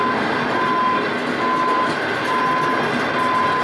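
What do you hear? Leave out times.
Passenger coaches rolling past on the rails with a steady clatter and rumble.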